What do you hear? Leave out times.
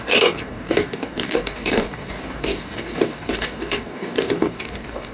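Hard plastic housing halves of an electric citrus juicer handled and fitted together.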